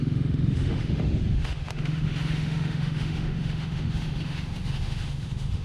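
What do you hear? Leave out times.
A plastic seasoning packet crinkling and crackling in the hands as it is opened and its granules are shaken into a plastic basin.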